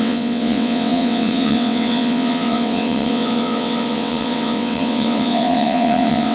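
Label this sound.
machine motor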